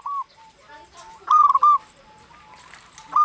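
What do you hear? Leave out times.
Zebra dove (perkutut) cooing.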